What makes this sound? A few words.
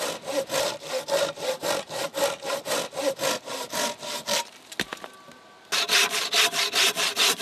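hand saw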